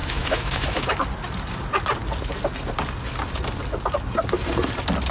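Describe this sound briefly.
Backyard chickens clucking, with short calls scattered through and a few longer, higher calls now and then.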